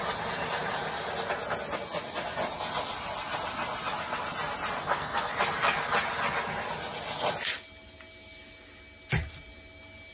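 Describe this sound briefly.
A handheld electric air blower rushing steadily as it blows acrylic paint across the canvas.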